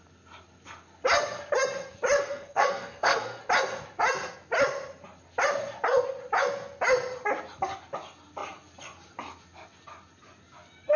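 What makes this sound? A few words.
dog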